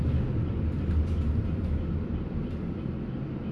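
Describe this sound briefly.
Interior of a moving bus.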